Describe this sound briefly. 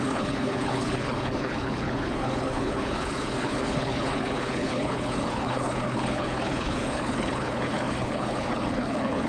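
Military helicopter hovering low overhead: a loud, steady beat of rotor blades and whine of turbines.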